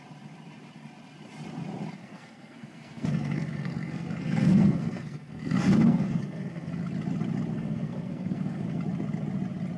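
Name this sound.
boat engine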